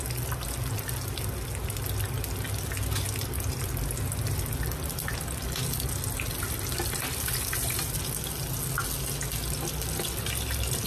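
Water running steadily from a tap into a sink, with a few sharp clicks in the middle.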